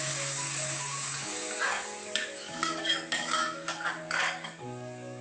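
Hot coconut oil with mustard seeds and curry leaves sizzling as thick coconut curry is poured into the tempering pan, the hiss fading over the next few seconds. A steel ladle scrapes and clinks against the metal pot as the last of the curry is scooped out.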